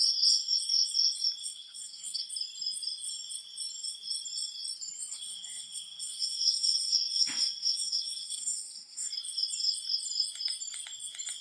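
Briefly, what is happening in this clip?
Crickets and other night insects chirping, several at once at different pitches in long pulsing trills.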